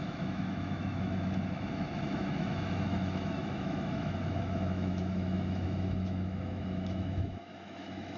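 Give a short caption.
Kubota combine harvester's diesel engine running steadily, a deep hum under a dense mechanical rush.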